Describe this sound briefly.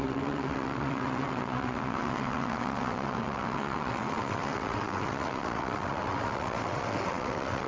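Steady road traffic noise.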